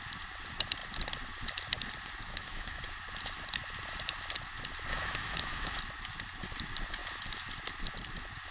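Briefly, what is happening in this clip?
Sled-dog team running on snow: a dense, irregular patter of paws and small clicks over a steady hiss of sled runners.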